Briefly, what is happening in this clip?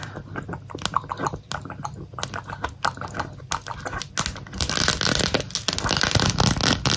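Rapid tapping and scratching of long false nails on a phone case with raised rainbow heart ridges, a dense run of clicks and scrapes.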